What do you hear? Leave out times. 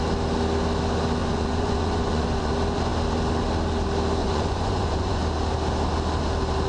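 Steady drone of a Cessna's single piston engine and propeller heard from inside the cockpit in flight, a low hum under a held tone.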